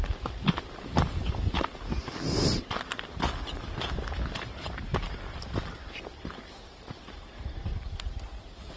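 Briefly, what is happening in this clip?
Footsteps of a person walking at a steady pace on a frosty dirt and leaf-litter trail.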